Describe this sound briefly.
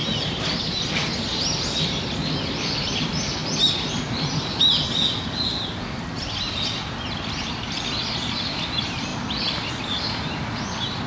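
Small birds chirping: many short, high calls repeating throughout, over a steady low rumble.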